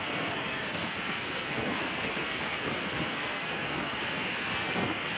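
Wind buffeting a camcorder microphone outdoors: a steady rushing noise with irregular low rumbling gusts.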